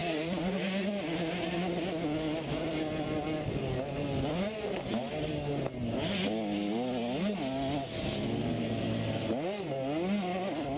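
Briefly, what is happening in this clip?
KTM 125 SX two-stroke single-cylinder motocross bike engine heard from the rider's helmet, revving hard and dropping back again and again as the throttle is worked and gears change round the track.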